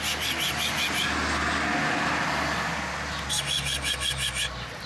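A motor vehicle passing: a low rumble that swells in the middle and drops away about five seconds in. Two runs of rapid high-pitched ticks, about eight a second, sound over it near the start and again around four seconds in.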